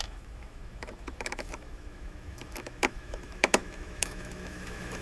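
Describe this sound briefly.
Scattered light clicks and taps of a small screwdriver working the screws out of a Vespa GTS 300's rubber floor mat, over a low background rumble.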